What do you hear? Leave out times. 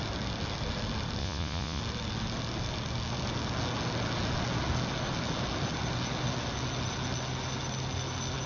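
DJI Phantom quadcopter drone humming steadily in flight.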